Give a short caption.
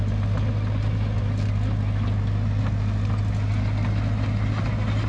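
Cat E120B tracked excavator's diesel engine running steadily under load as the machine pulls up and drags trees, with a strong low hum.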